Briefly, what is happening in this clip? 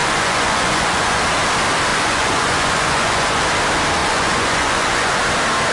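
Cabin noise of a 1984 Porsche 911 track car at speed on a circuit: its air-cooled flat-six and the wind blend into a steady rushing noise, like hiss, with a faint engine note wavering underneath.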